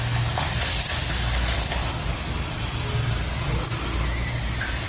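Puri deep-frying in hot oil in a kadai: a steady sizzling hiss over a low steady rumble, with one light knock about four seconds in.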